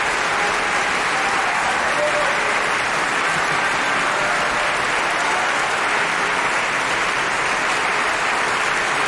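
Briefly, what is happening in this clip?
A theatre audience applauding, steady and sustained, with a few faint voices in the crowd.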